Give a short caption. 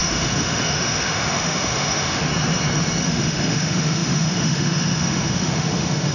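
Twin jet engines of an F/A-18D Hornet running while it taxis: a steady high turbine whine over a rumbling roar of jet noise.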